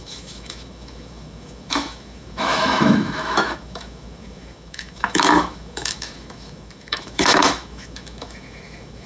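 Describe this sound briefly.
Hand pruners cutting through tulip stems.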